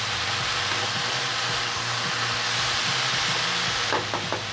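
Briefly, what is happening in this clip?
Chicken, bell peppers and leeks sizzling in a hot wok as a spatula stirs them.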